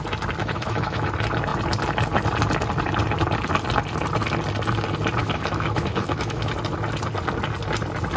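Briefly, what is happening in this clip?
Chicken soup boiling in a pan.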